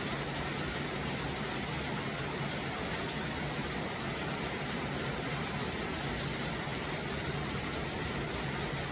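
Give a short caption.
Heavy rain falling steadily in a storm.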